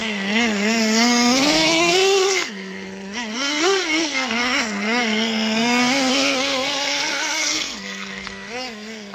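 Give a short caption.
A small motor's high whine, its pitch rising and falling repeatedly.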